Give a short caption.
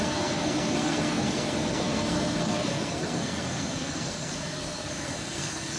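Francis Shaw K1 Intermix rubber mixer running empty in a dry test.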